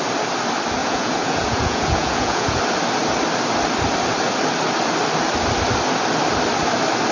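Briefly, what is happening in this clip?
Duck meat and spice gravy sizzling steadily in a nonstick pan as it is fried down with a little added water, while a wooden spatula stirs and scrapes through the meat with occasional soft knocks.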